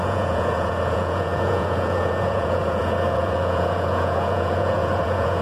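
Diesel engine of a Massey Ferguson MF 9330 self-propelled sprayer running steadily as the machine crawls over a rocky bank, its loose stones not making the wheels slip.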